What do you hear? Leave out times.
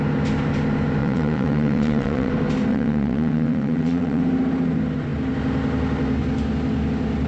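Mercedes-Benz Citaro O530G articulated bus driving, its engine running steadily.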